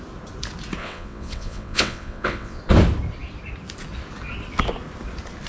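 A few scattered clicks and light knocks, with one louder thump about halfway through.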